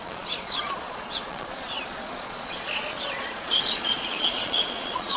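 Birds chirping and calling: scattered short rising and falling chirps, with a longer held call about four seconds in, over a faint steady hiss of outdoor ambience.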